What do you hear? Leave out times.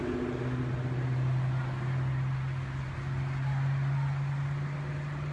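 Road traffic.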